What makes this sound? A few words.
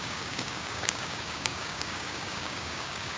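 rain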